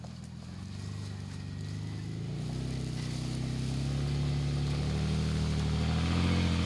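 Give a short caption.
Toyota FJ Cruiser's 4.0-litre V6 engine working at low speed as the truck crawls up a steep dirt rut, its note rising and growing louder as the throttle is fed.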